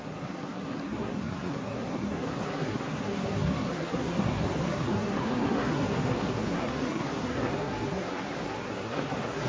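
Sea surf washing against a coastal rock platform, with wind rushing over the microphone; a steady noise that builds slightly over the first couple of seconds.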